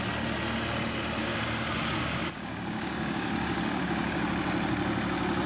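New Holland tractor's diesel engine running steadily under load as it pulls a trolley heaped with soil, with a brief dip in level about two and a half seconds in.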